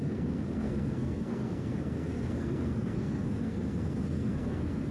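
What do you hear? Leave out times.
Steady low rumble of a car ferry under way, its engines driving the propellers that churn up the wake.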